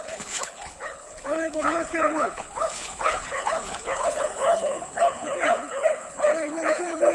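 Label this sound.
crowd shouting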